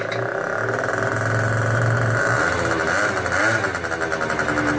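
Small scooter engine running, with a man's voice over it.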